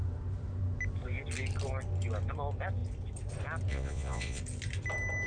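Answering machine playing: a voice from its speaker, then one short steady beep near the end, just before a caller's message starts. Under it there is a low steady hum, with scattered clicks like keys or a door handle.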